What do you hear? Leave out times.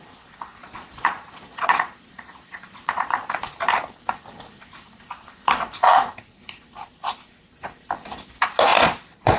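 Card parts of a paper karakuri toy being handled and pressed together by hand.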